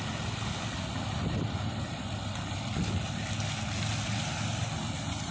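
Fountain jets splashing steadily into a large outdoor basin, an even rushing of water with a low steady rumble underneath. Faint voices come in briefly a couple of times.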